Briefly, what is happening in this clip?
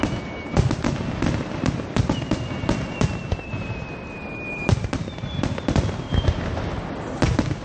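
Japanese aerial firework shells bursting in quick succession.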